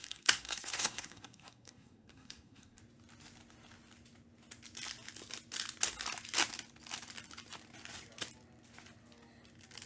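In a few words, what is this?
card pack wrapper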